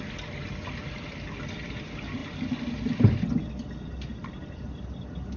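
Kitchen faucet running as hands are rinsed under the stream, the water shutting off about halfway through. A single dull thump follows a moment later, then quiet handling sounds.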